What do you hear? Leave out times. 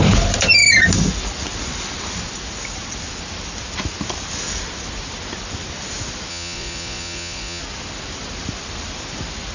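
Tree branches snapping and breaking under wind and snow load, heard faintly as a few scattered sharp cracks.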